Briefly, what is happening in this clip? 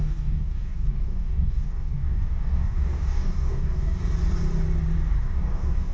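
Steady low road and engine rumble inside a moving car's cabin, with a few short horn toots from the surrounding traffic.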